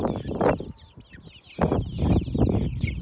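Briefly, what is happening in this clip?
A flock of young, half-grown chickens peeping and cheeping continuously in high, short chirps. The chirping is broken by irregular low rumbles that come and go and are louder than the birds.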